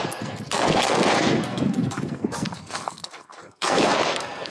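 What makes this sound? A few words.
rifle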